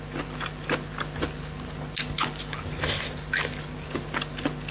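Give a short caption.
Close-miked eating of crisp blanched cuttlefish: crunchy bites and chewing with wet mouth clicks.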